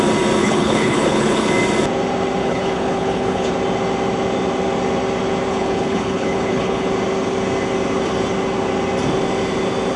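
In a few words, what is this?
press brake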